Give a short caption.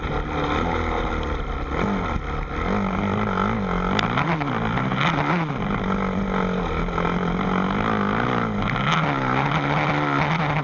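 An engine running, its pitch rising and falling again and again.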